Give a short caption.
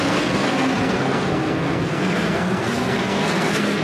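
Several midget race cars' four-cylinder racing engines running hard around a dirt oval, loud and unbroken, their pitch rising and falling over and over as the cars accelerate down the straights and back off for the turns.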